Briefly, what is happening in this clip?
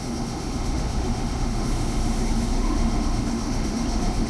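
Meitetsu 3500 series electric train pulling away from a station platform. A steady electrical whine from its traction equipment grows louder as it gathers speed.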